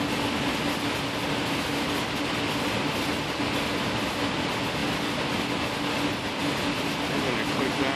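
Steady rushing background noise with a constant low hum underneath.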